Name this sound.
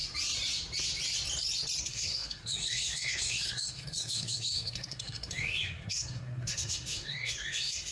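lovebird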